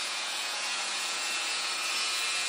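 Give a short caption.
Skilsaw circular saw running steadily, heard faintly as it cuts along a sheet of plywood.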